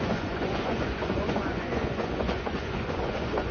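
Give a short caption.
A moving train heard from inside the carriage: a steady running rumble with frequent clicking of the wheels over the rails.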